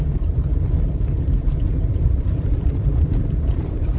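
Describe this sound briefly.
Car driving slowly, heard from inside the cabin: a steady low rumble of engine and tyres on rough, uneven patched asphalt, with a few faint clicks.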